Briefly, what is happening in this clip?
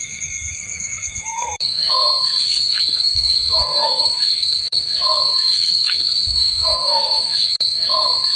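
Night insects trilling steadily at several high pitches, one band louder through most of the stretch.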